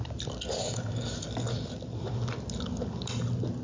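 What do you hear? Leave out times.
Close-up chewing and wet mouth sounds of someone eating rice and chicken curry by hand, with frequent small clicks and smacks, mixed with fingers squishing and pressing curried rice on a metal plate.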